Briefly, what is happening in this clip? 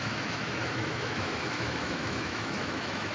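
Ives No. 3235 standard gauge electric locomotive hauling Lionel freight cars over three-rail tinplate track: its motor and the wheels rolling on the rails make a steady whirring run that swells and eases a little now and then.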